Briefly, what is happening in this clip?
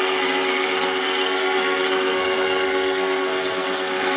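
Black & Decker BW15 electric pressure washer running, its motor and pump giving a steady hum, with a higher whine that comes and goes a few times.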